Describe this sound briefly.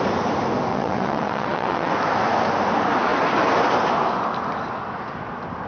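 Road traffic heard from a bicycle on the roadside: several cars pass one after another, their engine and tyre noise swelling and fading.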